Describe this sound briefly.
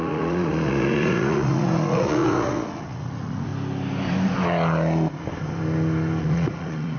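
Holden VH Commodore SS Group 3's V8 engine under hard acceleration. Its pitch climbs through each gear and drops at each upshift, over several runs of the car.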